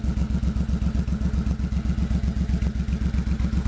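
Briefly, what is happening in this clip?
2007 Suzuki Boulevard C90T's 1462 cc V-twin idling steadily through Cobra "Longs" aftermarket exhaust pipes, an even, rapid low pulse that holds the same pitch throughout.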